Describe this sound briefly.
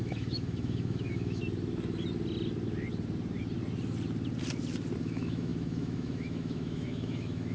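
A steady low engine-like hum runs throughout.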